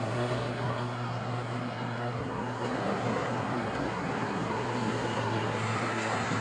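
Steady road traffic noise with a low, steady hum underneath.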